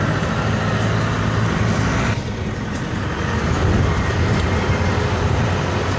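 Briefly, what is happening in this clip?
Engine and tyre noise of a moving car, heard from inside the cabin.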